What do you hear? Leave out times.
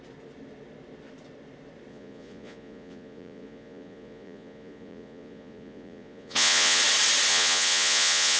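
Harbor Freight plasma cutter firing on a 3/4-inch block of 6061 aluminum.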